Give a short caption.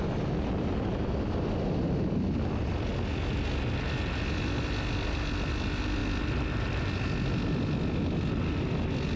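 Motorcycle on the move at cruising speed: steady wind buffeting on the microphone over the engine's even drone.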